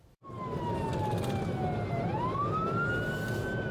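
Police car siren wailing over road and engine noise heard through a squad car's dash camera. It starts about half a second in, slides down in pitch for about two seconds, then rises and holds high near the end.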